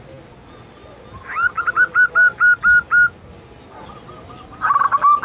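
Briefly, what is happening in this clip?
Zebra dove (perkutut) giving its kerot call.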